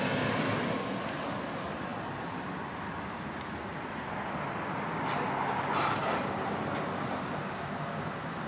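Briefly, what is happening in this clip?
An SUV driving slowly past on asphalt, its engine and tyre noise swelling as it comes close.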